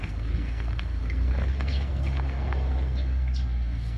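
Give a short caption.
Small songbirds chirping, with short high calls scattered throughout.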